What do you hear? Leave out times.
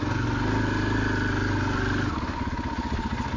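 2021 KTM 500 EXC-F's single-cylinder four-stroke engine running under way on a dirt trail, its pitch rising and falling repeatedly as the throttle is opened and closed.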